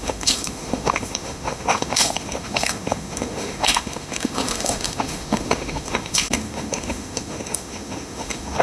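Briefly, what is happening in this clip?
Soft, irregular clicks and mouth smacks of a child eating and handling a bean-filled steamed bun, over a faint steady hum.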